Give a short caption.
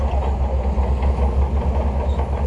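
Shantui crawler bulldozer's diesel engine running steadily under load while it pushes sand, a deep even rumble with the clatter of its steel tracks.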